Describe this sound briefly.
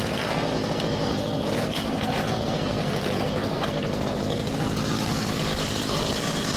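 Chainsaw engine idling steadily.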